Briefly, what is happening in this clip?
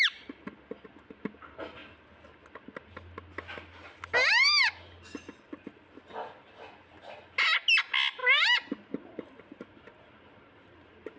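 Green parakeets screeching: loud, harsh calls that arch up and down in pitch, coming in four clusters of one to several calls. Between them, faint light clicks from the beaded chew toy being worked in a parakeet's beak.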